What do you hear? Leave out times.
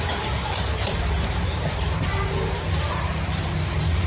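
Wire whisk stirring thick flour batter in a glass bowl, its tines clicking irregularly against the glass, over a low steady hum.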